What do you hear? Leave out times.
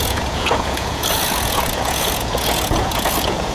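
BMX bike rolling with its rear hub ratchet ticking.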